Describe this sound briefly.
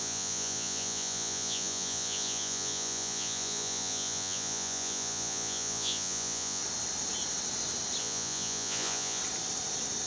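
Outdoor waterside ambience: a steady high-pitched insect drone with scattered short bird chirps over a constant background hiss.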